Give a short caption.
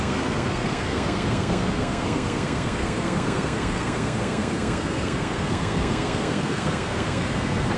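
Steady rushing of a fast glacial river churning through a narrow rock gorge below.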